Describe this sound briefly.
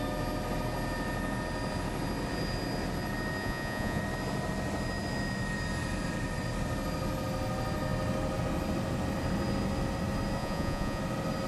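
Helicopter engine and rotor heard from inside the cabin as it lifts off and climbs: a loud, steady drone with several steady whining tones over it, which shift slightly in pitch early in the climb.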